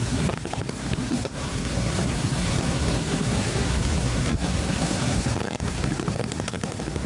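Hiss and crackle of an old 16mm film soundtrack, with many small clicks and a steady low rumble underneath.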